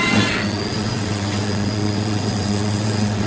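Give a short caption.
Daewoo Mynx 500 vertical machining centre running under power.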